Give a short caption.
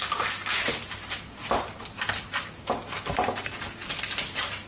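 Dough being worked by hand.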